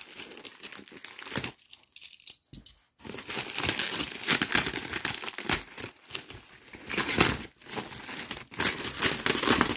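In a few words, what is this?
bubble wrap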